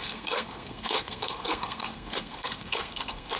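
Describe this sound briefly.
Close-up eating sounds: chewing and crunching of a lettuce-wrapped meatless burger.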